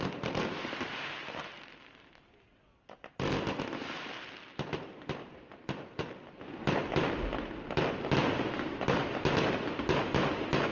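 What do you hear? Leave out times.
Fireworks: two short rushing bursts of noise.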